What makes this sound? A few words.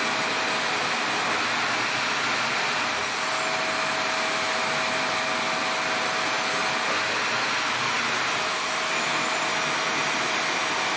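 vacuum cleaner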